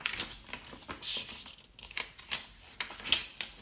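Paper instruction manual pages being turned and handled, with irregular rustles and crackles of the sheets, a longer swish of a page a little after a second in, and a sharper crackle past the three-second mark.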